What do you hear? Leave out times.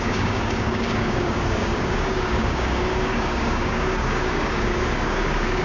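Steady city street ambience: a continuous rumble of distant traffic with a steady droning hum under it, and faint footsteps of someone walking on paving.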